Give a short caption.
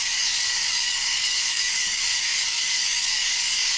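K'nex roller coaster's motorized chain lift running steadily, the plastic chain and gears clattering.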